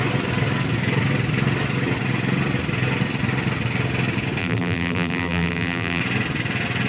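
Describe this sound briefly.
Engine idling steadily, with a few light sharp clicks.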